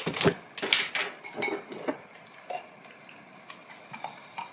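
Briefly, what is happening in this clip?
Chopsticks and spoons clicking against bowls and dishes, with small wet eating noises.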